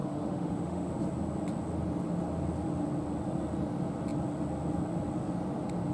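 Steady low mechanical hum with a thin, constant high whine above it and a few faint clicks.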